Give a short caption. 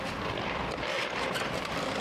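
Demolition excavator breaking up a wood-framed house: wood cracking and splintering and debris crunching, with many sharp cracks over the machine's continuous engine noise and a wavering hum.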